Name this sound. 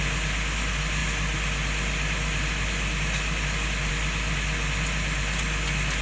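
truck engine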